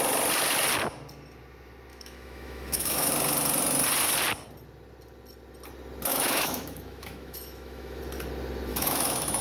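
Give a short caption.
Pneumatic chipping hammer breaking hardened concrete out of a transit mixer drum, working in bursts.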